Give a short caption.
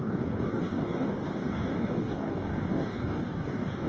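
Siemens ES64F4 Eurosprinter electric locomotive hauling a train of empty flatcars past on the rails.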